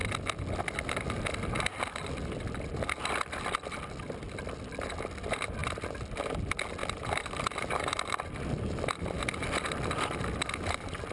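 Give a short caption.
Riding noise of a mountain bike on dirt singletrack, heard from a camera mounted on the rider or bike: tyres crunching over dirt, the bike rattling and jolting over bumps, and wind rumbling on the microphone.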